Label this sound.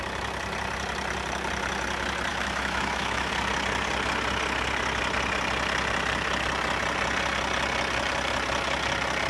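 diesel truck engine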